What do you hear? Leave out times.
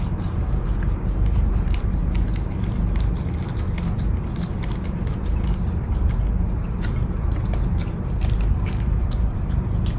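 A dog chewing and mouthing cooked rice from a plate: irregular small wet clicks and smacks throughout, over a steady low background hum.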